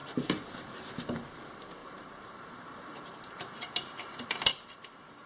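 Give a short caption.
Hands fitting bolts and nuts through a pressure washer pump's mounting flange: scattered small metallic clicks, taps and rubbing.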